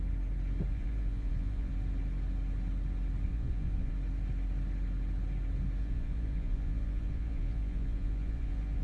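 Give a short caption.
Small ferry boat's engine running steadily under way.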